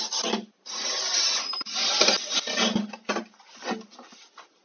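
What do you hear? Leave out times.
Wooden parts being handled on a wooden workbench.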